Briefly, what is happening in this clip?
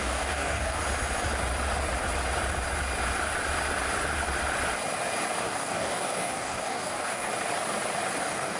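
Steady helicopter engine and rotor noise, heard from aboard the helicopter.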